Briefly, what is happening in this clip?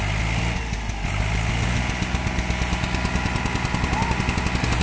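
Diesel tractor engines running hard under load as an Eicher tractor tows a Powertrac tractor and its loaded sugarcane trolley out of soft ground.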